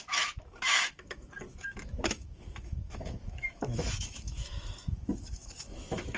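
White plastic parts of a label-printer stand being handled and fitted together on a desk: scattered clicks and knocks of hard plastic, with a short scrape about half a second in.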